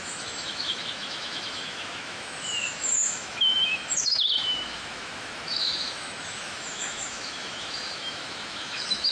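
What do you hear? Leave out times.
Small birds chirping and calling: many short, high chirps and quick falling whistles, scattered irregularly, over a faint steady hiss.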